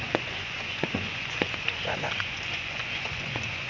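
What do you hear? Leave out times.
Steady rain hiss with irregular sharp taps of individual raindrops landing close by.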